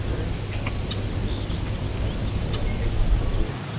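Outdoor ambience: a steady low rumble of breeze on the microphone, with a few faint bird chirps now and then.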